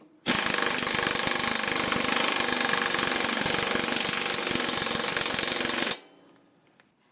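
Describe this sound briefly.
Pneumatic impact wrench hammering on a bolt, loosening it.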